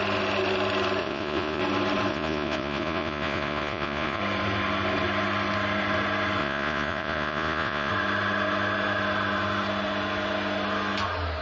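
Wood lathe running with a steady motor hum while a turning tool cuts a spinning linden (lime-wood) blank with a rough, even scraping. Near the end a click, and the motor hum stops as the lathe is switched off.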